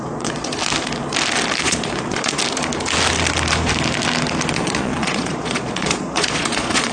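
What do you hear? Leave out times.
Thin clear plastic bag crinkling and rustling in irregular bursts as hands slide a plush panda sleep mask out of it.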